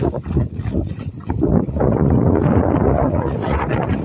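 A reindeer team pulling a wooden sled through tall tundra grass: irregular rustling and thudding from the hooves and the runners dragging through the grass.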